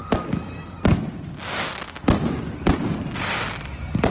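Aerial fireworks shells bursting: about five sharp booms spread over a few seconds, with a hiss between them.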